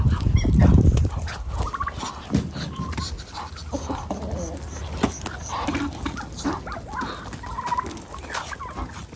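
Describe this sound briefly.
Farmyard flock of chickens clucking and calling in many short, overlapping calls.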